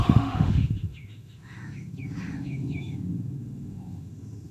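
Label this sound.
bird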